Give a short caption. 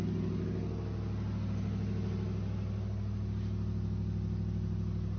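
2010 Dodge Ram 1500's 4.7-litre V8 idling steadily.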